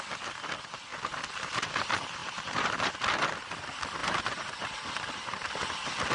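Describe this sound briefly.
Bus travelling at highway speed: a constant rush of wind and road noise, with irregular gusts buffeting the microphone.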